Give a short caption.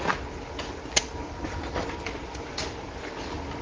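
Wood fire crackling under a cooking cauldron.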